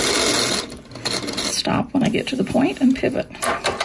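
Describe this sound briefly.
Mint-green Singer Featherweight sewing machine running at a steady speed, stitching around a fabric appliqué shape.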